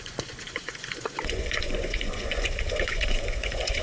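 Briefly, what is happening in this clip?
Muffled underwater sound of water rushing and sloshing around a submerged camera, with many scattered sharp clicks and crackles.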